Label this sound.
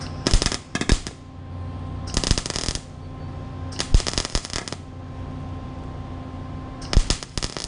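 welder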